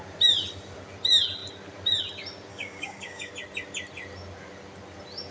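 A bird calling: three loud falling whistles about a second apart, then a quick run of about seven short notes, over a steady low background hum.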